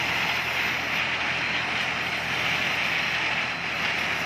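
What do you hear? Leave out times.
Kubota rice combine harvester's diesel engine running steadily as the machine drives and turns on its rubber tracks, a continuous loud mechanical drone.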